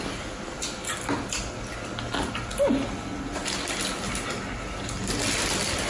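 Close-up eating sounds: shellfish being peeled by hand in sauce, with wet squishing, chewing and a few sharp clicks of shell about a second in. A brief falling squeak about two and a half seconds in is the loudest moment, and a soft rustle follows near the end.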